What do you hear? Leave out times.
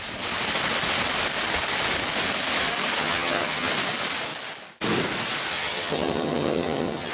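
Ground fireworks hissing and crackling densely, from a fountain spraying sparks and a crackling-star effect.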